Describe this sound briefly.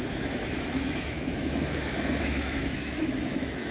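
Freight train of autorack cars rolling past close by: a steady rumble of steel wheels on rail with scattered sharp clicks and clanks.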